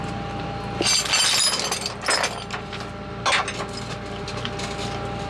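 Steel tow chains and J-hooks clanking and rattling as they are hooked under a truck's frame, in clusters about one, two, and three and a half seconds in. Under them is the steady hum of an idling tow truck engine.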